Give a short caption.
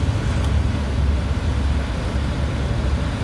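Allis-Chalmers farm tractor's engine running as it drives slowly past, a steady low rumble.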